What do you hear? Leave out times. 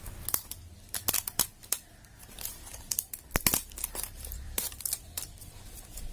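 Wrapper label being torn and peeled off a plastic toilet-cleaner bottle: a string of irregular crinkling crackles and sharp snaps, a few of them louder.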